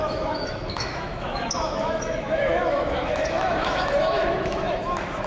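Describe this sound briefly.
Live basketball play in a large, echoing gym: the ball bouncing on the hardwood court, with players and spectators calling out throughout.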